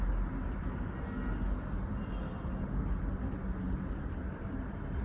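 Vacheron Constantin skeleton tourbillon watch movement running, giving faint, quick, even ticks at about five a second, its 18,000 beats per hour.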